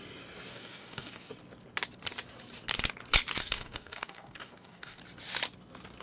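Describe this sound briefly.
Eating sounds: chewing, with irregular clicks of chopsticks against plastic takeout containers and plastic packaging crinkling now and then.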